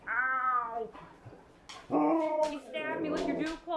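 Siberian husky 'talking': three drawn-out, rising-and-falling whining howls, one near the start and two close together in the second half.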